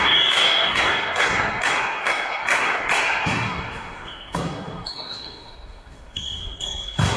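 Sharp strokes in a steady rhythm, a little over two a second, ringing in a large gym hall, stop a little under three and a half seconds in. Then a volleyball is struck twice during a rally, about half a second in after the rhythm stops and again near the end, with short high squeaks of shoes on the wooden court.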